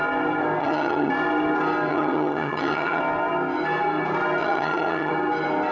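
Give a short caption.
Swinging church bells of a six-bell peal in E-flat, all but the fourth bell, electrically swung and ringing together in a full festive peal (distesa). The strikes overlap in a continuous, steady clangour.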